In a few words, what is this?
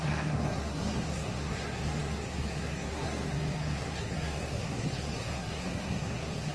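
mechanical hum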